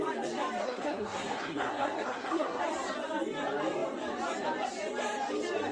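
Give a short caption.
Many people praying aloud at once, their voices overlapping into a steady, unintelligible chatter of group prayer.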